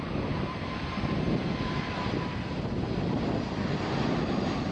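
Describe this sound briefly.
Airbus A330 twin-jet airliner on final approach.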